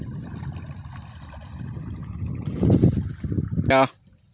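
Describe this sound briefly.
Wind rumbling unevenly on the microphone over open water, mixed with water lapping.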